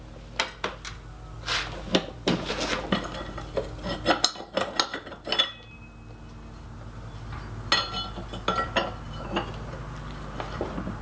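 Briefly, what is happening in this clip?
Cordless drill boring into steel flat bar clamped in a vise.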